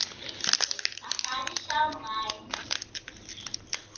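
Crinkling and crackling of a trading-card booster pack wrapper being handled, in quick irregular crackles, with one sharper, louder crackle near the end.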